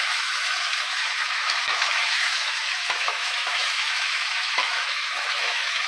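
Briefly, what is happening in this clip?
Fish pieces sizzling in hot oil and spice paste in a nonstick pan while a wooden spatula stirs and turns them. Scattered clicks of the spatula against the pan.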